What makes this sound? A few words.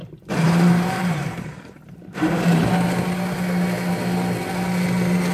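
immersion blender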